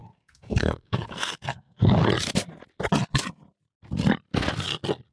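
A recording of a jaguar growling, played back as a series of about seven short, rough grunts and snarls. A sharp click comes right at the start.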